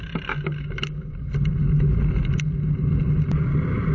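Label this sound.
wind noise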